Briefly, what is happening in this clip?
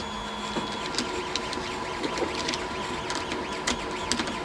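3D printer running, a steady whirring hum with a thin high tone and scattered small ticks.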